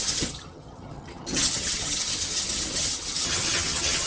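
Water from a hosepipe pouring and splashing into a boat's bilge, at good pressure. The flow breaks off for about a second near the start, then runs on steadily.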